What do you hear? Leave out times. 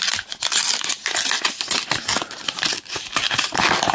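Trading card booster pack being torn open, its wrapper crinkling and tearing in a dense run of crackles.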